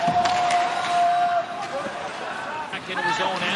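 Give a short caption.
Ice hockey arena game sound: skates and sticks on the ice with scattered sharp puck and stick clacks, under indistinct voices and crowd murmur.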